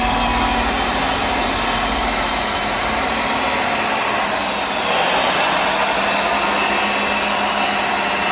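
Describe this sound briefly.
Electric drive motors and gearing of a radio-controlled model vehicle whining as it works, the high whine sliding up and down in pitch over a steady hiss.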